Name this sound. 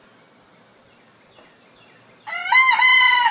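rooster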